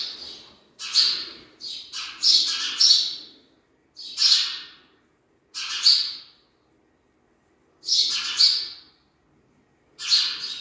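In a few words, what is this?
sparrow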